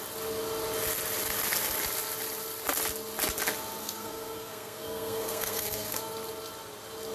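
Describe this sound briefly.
Bissell PowerForce Compact upright vacuum cleaner running steadily on carpet with a constant motor hum.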